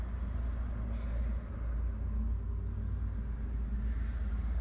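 Steady low rumble of vehicle engines and traffic, heard from inside a matatu minibus.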